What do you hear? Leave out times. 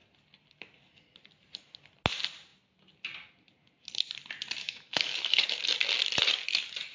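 Clear plastic snack wrapper crinkling as hands handle it and pull it open around a bundle of biscuit sticks, in several long stretches of rustling broken by short pauses and a few sharp clicks.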